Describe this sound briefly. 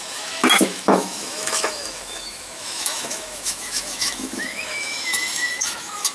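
Aerosol spray can sprayed through its straw nozzle into an engine cylinder bore.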